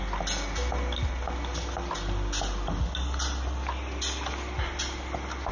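Wooden rolling pin rolling out dough on a wooden board, with irregular sharp clacks and knocks of the pin against the board throughout.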